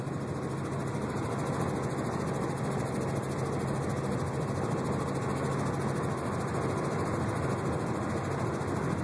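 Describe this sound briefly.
Small helicopter's engine and rotor droning steadily, heard inside the cabin in flight.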